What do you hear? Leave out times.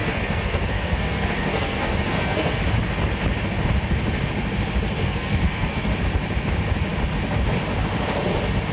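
Express passenger train running at speed, heard from an open coach doorway: a loud, steady rumble and rush of the wheels on the rails.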